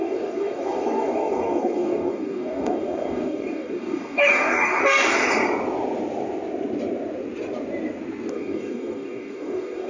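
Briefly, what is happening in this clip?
City traffic running steadily, with car horns honking.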